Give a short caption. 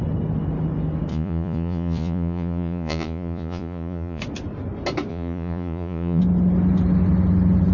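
Mercedes-Benz Actros truck's diesel engine running in the cab while a gear on its 16-speed splitter gearbox fails to engage, with several sharp clicks and knocks from the shift.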